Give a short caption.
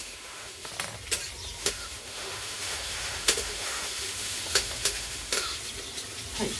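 Metal spatula stirring potatoes frying in a metal kadhai, with about ten sharp, irregular clinks of the spatula against the pan over a steady frying sound.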